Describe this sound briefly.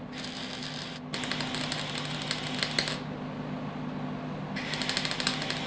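MIG welder arcing on sheet steel.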